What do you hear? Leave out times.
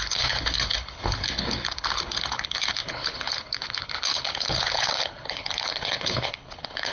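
Thin clear plastic sleeve being peeled and pulled off a new Kindle e-reader, crinkling and crackling in uneven bursts.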